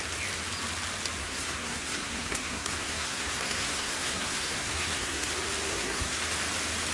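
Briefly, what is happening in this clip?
Steady patter and sloshing of shallow muddy water, with many small splashes and clicks as hands grope through the mud, over a faint steady low hum.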